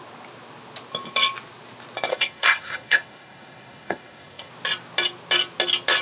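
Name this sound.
cutlery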